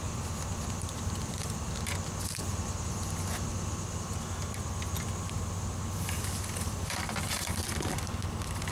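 Insulated wire being pulled off a spool and handled: scattered light clicks and rustles, with a louder rustling cluster about six and a half seconds in, over a steady low hum.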